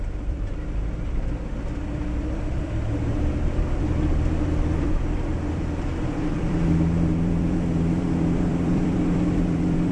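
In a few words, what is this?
truck engine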